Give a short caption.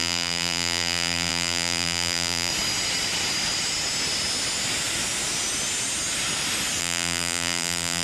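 Dassault/Dornier Alpha Jets taxiing, their twin Larzac turbofans giving a steady high whine over a rushing noise.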